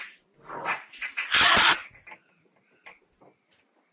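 A short, loud burst of breath noise from a person, such as a forceful cough, about one and a half seconds in, after a few fainter breathy sounds.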